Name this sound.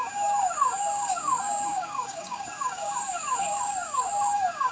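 animal calls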